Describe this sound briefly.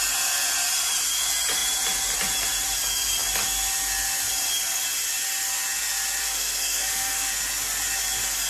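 Small motor and gear train of a Meccano Unimog 411 model running with a steady high whine while raising its tipper body.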